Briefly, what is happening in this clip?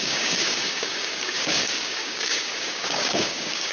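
Dry bamboo being chopped and broken up.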